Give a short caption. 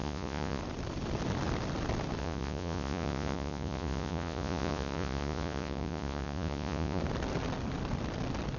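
Model airplane engine and propeller running steadily in flight, heard from on board, with heavy wind rush buffeting the microphone.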